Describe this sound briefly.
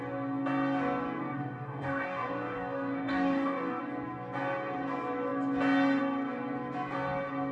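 Three swinging church bells (bells 2, 3 and 4 of the tower's peal) ringing together as a partial peal, their strikes overlapping in an uneven rhythm.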